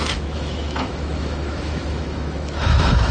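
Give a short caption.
Cloth rustling as a folded suit fabric is handled and unfolded: a few short rustles.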